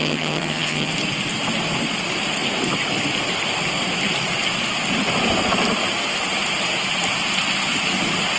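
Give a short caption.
Steady, heavy rainfall, an even rushing hiss of rain.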